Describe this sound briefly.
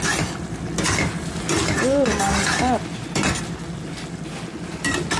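A metal spoon stirring penne in a thick cream sauce in a stainless steel pan, with repeated scrapes and knocks of the spoon against the pan.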